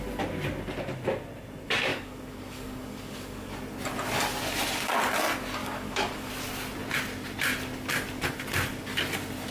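Paper towel rustling and tearing as sheets are pulled off a roll and handled, among scattered clicks and knocks of kitchen handling.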